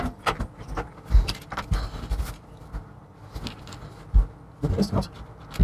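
Desk handling noises: a paper towel being laid out and rustled, with several soft thumps and clicks as a plastic charger brick is handled and set down on it.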